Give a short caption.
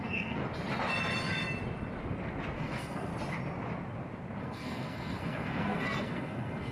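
Union Pacific intermodal freight cars rolling past with a steady rumble of steel wheels on rail.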